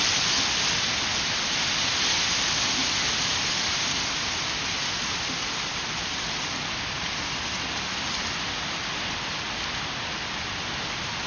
Castlewood Loop, Eureka, Missouri, USA - Tall Grass
Wind gusts through tall dry grass. Distant train horn starts at 1:23.
17 October, 16:13